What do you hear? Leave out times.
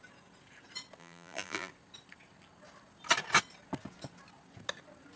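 Irregular clicks and clinks of eating by hand: spiny sea urchin shells handled and cracked open, and rice picked from a ceramic plate.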